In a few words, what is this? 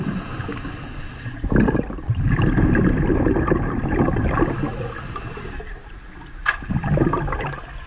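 water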